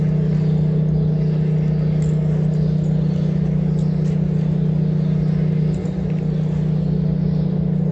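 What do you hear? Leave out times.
A steady low mechanical hum at one unchanging pitch, with faint scattered ticks over it.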